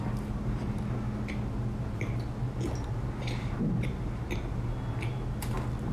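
Close-miked mouth sounds of a person eating soft layered sponge cake: scattered small wet clicks and smacks of biting and chewing, over a steady low hum.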